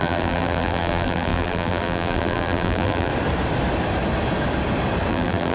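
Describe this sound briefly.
Freight train cars rolling past.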